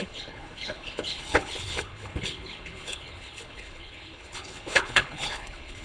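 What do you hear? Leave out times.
Scattered clicks and knocks from hands handling a small electric motor and its wire on a workbench.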